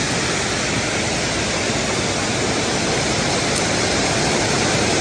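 Steady rushing of a river swollen with snow melt in flood, fast water flowing without a break.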